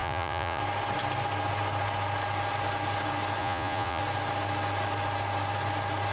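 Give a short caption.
Harrison L5 metal lathe switched on: a few clicks.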